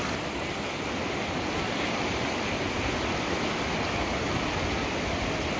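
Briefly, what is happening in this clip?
River whitewater rapids rushing in a steady, loud roar of water.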